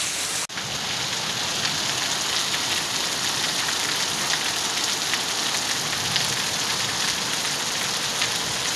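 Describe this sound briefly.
Heavy rain falling steadily, an even hiss of rain on the ground.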